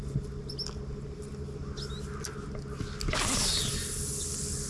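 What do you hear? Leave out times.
Steady hum of a boat motor, several even tones held throughout.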